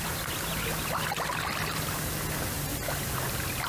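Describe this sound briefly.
Mostly near silence with faint scattered ticks.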